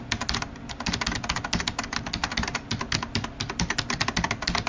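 Fast typing on a computer keyboard: an irregular run of key clicks, several a second.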